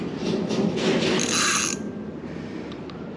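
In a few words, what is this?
fishing reel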